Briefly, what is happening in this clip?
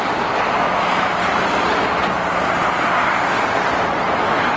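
Road traffic of lorries and cars passing below: a steady rush of tyre and engine noise, with the low hum of heavy lorry engines beneath it.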